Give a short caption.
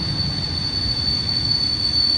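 Passenger train hauled by an EP07 electric locomotive rumbling slowly into the station, with a steady high-pitched squeal from its braking wheels. The squeal grows stronger.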